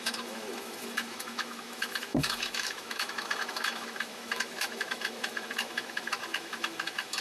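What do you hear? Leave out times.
Hand screwdriver backing out the screws of a TV stand leg: a run of small, irregular metallic clicks and ticks as the bit turns in the screw heads.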